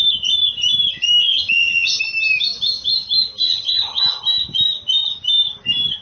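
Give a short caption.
Water thick-knees calling: long runs of fast, piping whistled notes that swell in loudness and slowly fall in pitch, two birds' runs overlapping.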